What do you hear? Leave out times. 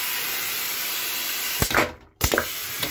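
Carriage toilet being flushed.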